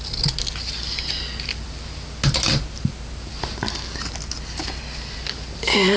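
Scissors cutting through a thin strip of cardstock. About two and a half seconds in comes a short cluster of sharp clicks, followed by a few light ticks of paper and tools handled on the table.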